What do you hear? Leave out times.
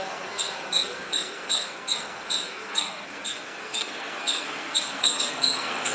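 Palm squirrel giving its alarm-like chirping call.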